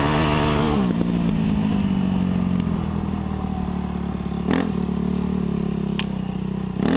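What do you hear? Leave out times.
Yamaha YZ250F four-stroke single-cylinder dirt bike engine revving hard and easing off over and over, its pitch climbing in repeated rising sweeps as it accelerates through the gears, with a few sharp knocks.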